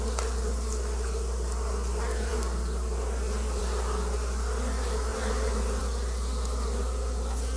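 Honey bees buzzing faintly and steadily as foragers fly in and out of a hive entrance, over a constant low hum.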